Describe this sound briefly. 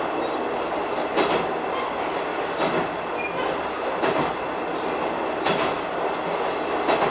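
Diesel railcar running along the track, heard from beside the driving cab.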